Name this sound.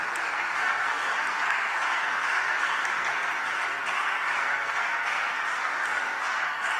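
applause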